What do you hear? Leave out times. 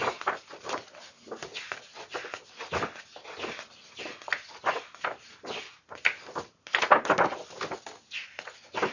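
Paper pages of a colouring book being turned one after another, a steady run of short rustles and flaps.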